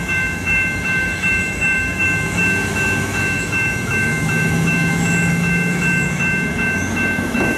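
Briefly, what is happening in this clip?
Railroad crossing bells ringing steadily as a Via Rail passenger train rolls through the crossing.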